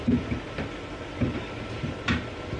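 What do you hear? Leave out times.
Irregular knocks and clatter of kitchenware and cupboard as a pressure cooker is reached for and brought down from a high shelf.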